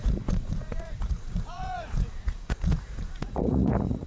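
Players' voices calling out across a baseball field in drawn-out shouts, with scattered sharp knocks and a louder burst of noise near the end.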